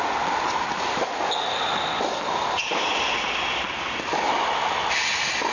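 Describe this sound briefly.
Tennis balls being struck by rackets and bouncing on an indoor court: sharp, irregular pops echoing under the dome roof, over a steady background noise.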